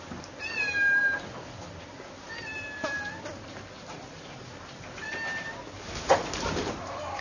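A cat meowing three times in short, high calls, each falling slightly in pitch. A sharp click and a brief clatter follow about six seconds in.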